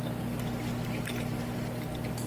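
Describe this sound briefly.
A person chewing a mouthful of watermelon with the mouth closed: faint, scattered wet clicks and smacks, over a steady low hum.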